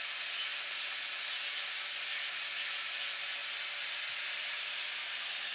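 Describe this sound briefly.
Electric angle grinder with an abrasive disc running steadily with a high whine while grinding down a wooden spoon blank, the hiss of the disc on the wood over the motor.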